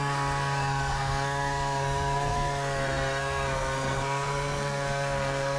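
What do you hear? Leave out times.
Stihl 070 two-stroke chainsaw running at full throttle under load, ripping lengthwise along a squared timber.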